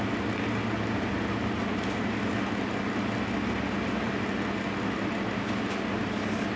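Steady low hum under an even rushing background noise, with no distinct events.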